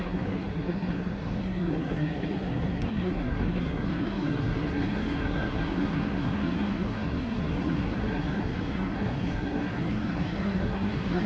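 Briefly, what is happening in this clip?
Freight train of covered hopper cars rolling past: a steady rumble and rattle of wheels on rails.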